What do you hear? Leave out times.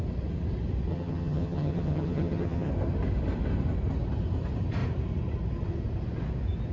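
Freight train of covered hopper cars rolling through a grade crossing: a loud rumble of wheels on rail with a few sharp clicks.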